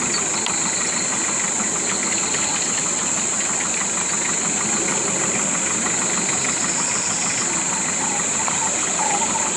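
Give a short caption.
Steady high-pitched drone of insects in roadside forest, with a vehicle engine idling faintly beneath it and a few sharp clicks.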